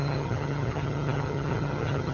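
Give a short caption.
Respiratory-therapy equipment running with a steady low mechanical buzz that pulses rapidly.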